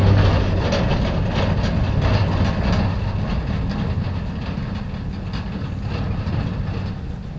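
Pickup truck towing a stock trailer driving away over rough grassland: its engine and the trailer's rattle fade steadily.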